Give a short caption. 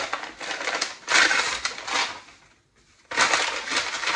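Plastic wrapping being crinkled and pulled off a soft-wrapped book.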